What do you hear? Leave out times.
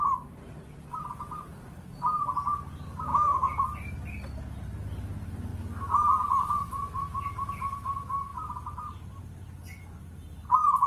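Local Javanese zebra dove (perkutut) cooing.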